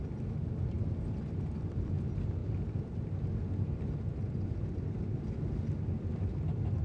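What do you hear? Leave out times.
Steady low roar of a Boeing 787-9's Rolls-Royce Trent 1000 engines and rushing air, heard from inside the cabin at a window seat over the wing during takeoff. A single faint click sounds late on.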